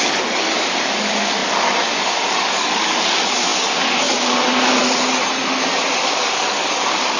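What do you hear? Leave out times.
Bolanke rollover car wash machine running, its big rotating brushes working over a car with a steady hiss of water spray. A low motor hum comes and goes, and there are a few louder bursts of hiss.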